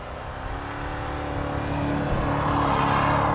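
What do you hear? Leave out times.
A 4x4 SUV's engine revving up and held at high revs as it ploughs through deep snow with its wheels spinning.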